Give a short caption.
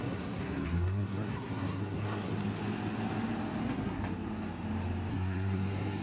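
Heavy fire engines driving past one after another, their engines running, with the low engine sound swelling and changing as each truck comes by.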